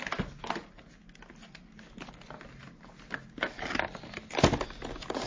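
A Pokémon TCG Eternatus VMAX collection box being opened by hand: scattered clicks and scrapes of cardboard. Over the last two seconds the cardboard and plastic packaging crinkle and rustle more loudly, with a few sharp clicks.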